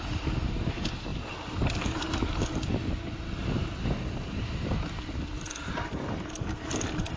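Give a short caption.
Mountain bike ridden fast along dirt singletrack. Wind rushes over the camera microphone and tyres rumble on the dirt, with frequent knocks and rattles from the bike over bumps.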